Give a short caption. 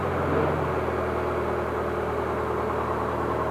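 Cessna 152's Lycoming O-235 four-cylinder engine running steadily at low power on the ground.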